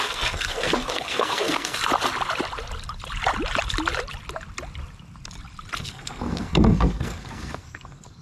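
Water splashing and dripping around a fishing kayak, busiest in the first few seconds, with scattered small clicks and knocks, then a single heavy thump about seven seconds in.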